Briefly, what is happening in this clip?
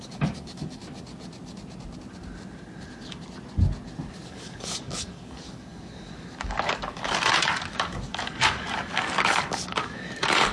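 Orange wax crayon scribbling on paper in quick back-and-forth strokes, colouring in.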